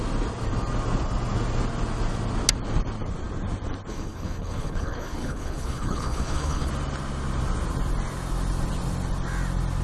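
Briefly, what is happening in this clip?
Motorcycle engine running at a steady cruising pace, heard from the rider's seat under a haze of wind and road noise.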